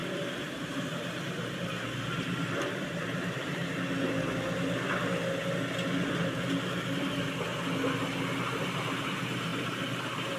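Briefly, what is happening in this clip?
A Sany excavator's heavy diesel engine runs steadily while its bucket drops broken rock into a dump truck's steel body.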